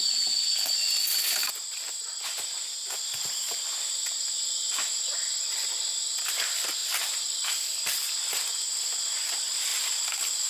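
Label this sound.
insects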